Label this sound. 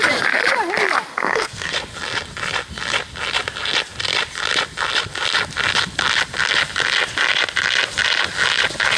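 footsteps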